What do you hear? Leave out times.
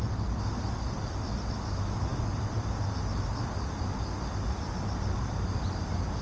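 Insects chirping in a steady high, pulsing chorus, over a constant low rumble.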